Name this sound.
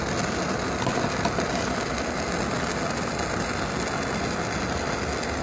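background hum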